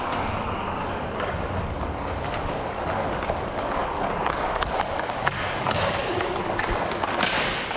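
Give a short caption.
Inline hockey in play on a plastic-tiled rink: skate wheels rolling and sticks and puck clattering on the tiles, with irregular sharp thuds scattered throughout.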